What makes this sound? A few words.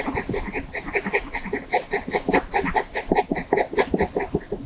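ballpoint pen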